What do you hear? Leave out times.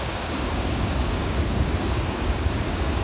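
Montmorency Falls crashing into its plunge pool: a steady rush of falling water with a deep rumble underneath.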